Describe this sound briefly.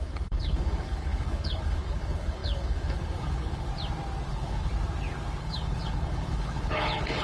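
WDM3D diesel locomotive's 16-cylinder engine running with a low, steady rumble as it pulls the train out of the station.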